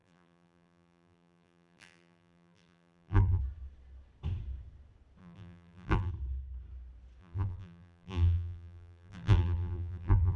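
Jorkyball being kicked and slamming off the walls of the enclosed cage: a run of hard slams and heavy thuds, about eight over ten seconds, after a quiet start.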